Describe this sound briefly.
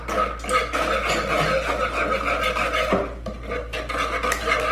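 Eggs and sugar being beaten by hand in a bowl, the utensil scraping and clicking against the bowl in quick, steady strokes.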